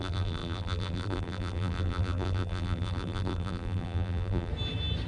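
Toothbrush scrubbing the tongue through a mouthful of foamy toothpaste: quick wet strokes about five a second that fade out about halfway through, over a steady low rumble.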